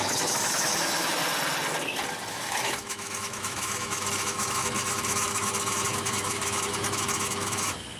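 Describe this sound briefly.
Bench drill running at 620 RPM, driving an HRC89 cobalt step drill through thin mild steel sheet: a steady motor hum with scraping cutting noise and a rattle from the drill's guard.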